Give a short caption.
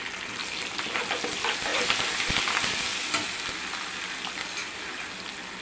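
Spices, curry leaves and onion sizzling and spluttering in hot oil and ghee in a nonstick kadai while a perforated metal ladle stirs through them.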